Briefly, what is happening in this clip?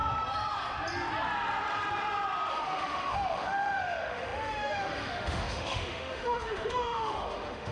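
Dodgeballs bouncing and thudding on a hardwood gym floor during play, with players' voices calling out across the court, all echoing in a large gym hall.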